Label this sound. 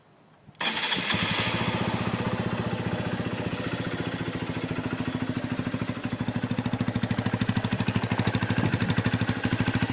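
motorcycle engine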